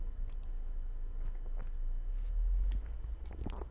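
A man gulping mouthfuls of beer from a glass, with small wet mouth and swallowing clicks, then the pint glass being set down on a rubber bar mat near the end.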